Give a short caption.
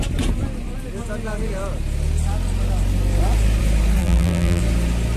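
Vehicle engine running under load as it climbs a rough dirt road, heard from the open back with a heavy low rumble and wind and road noise.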